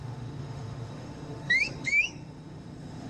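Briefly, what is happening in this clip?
Road traffic hum.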